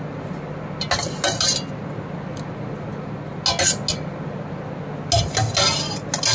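Metal kitchen utensils, a steel spoon and a wire whisk, clinking and tapping against a mixing bowl while curd is added to flour for batter. The taps come in three short clusters.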